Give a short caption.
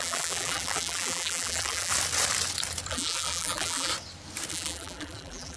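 Close-up chewing and crunching of grilled rat meat and small bones.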